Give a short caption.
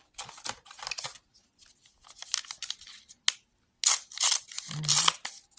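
Crinkling and tearing of a foil trading-card booster pack wrapper, mixed with cards being handled.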